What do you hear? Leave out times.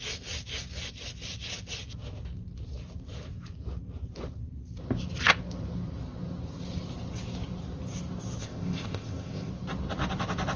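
Brushes scrubbing soapy lather over a white leather sneaker in quick, rhythmic back-and-forth strokes.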